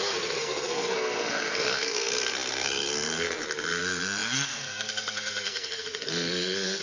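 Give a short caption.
Suzuki RM60 dirt bike's small two-stroke single-cylinder engine being ridden, revving up and easing off again and again, its pitch rising and falling several times.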